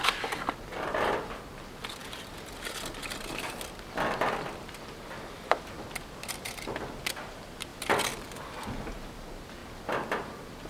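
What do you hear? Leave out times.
Scattered light knocks, clicks and short scraping rubs of hands and tools working on wooden concrete formwork.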